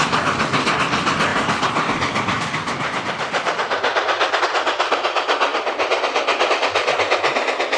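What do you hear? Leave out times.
Sound of a steam locomotive running with a freight train.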